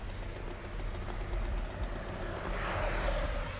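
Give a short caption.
Road traffic on a multi-lane highway.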